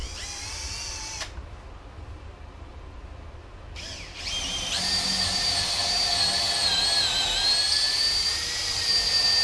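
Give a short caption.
Cordless drill boring up into a plywood substrate.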